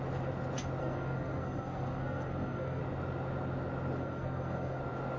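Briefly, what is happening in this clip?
JR Central Series 85 diesel railcar running at speed: a steady low drone from its diesel engine mixed with wheel-on-rail rumble, with a thin steady whine and a few faint clicks over it.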